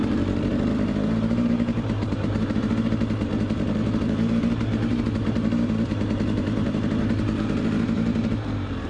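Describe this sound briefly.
Two-stroke 300 cc enduro dirt bike engine running hard on a rough trail, engine speed rising and falling with the throttle.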